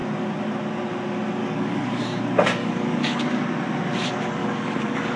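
Steady low hum and hiss with a wood fire in a small steel rocket heater crackling over it: one sharp crack about two and a half seconds in and a few fainter ticks after.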